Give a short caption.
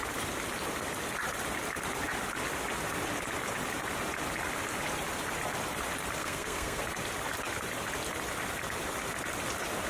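Lime wedges squeezed by hand over a clay mortar, juice dripping in with small irregular ticks and patters over a steady hiss.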